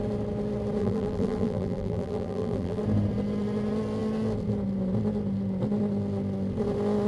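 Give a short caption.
Lexus IS-R race car's engine heard from inside the cockpit at racing speed, its note rising and falling with throttle and gear changes, with several sudden drops in pitch.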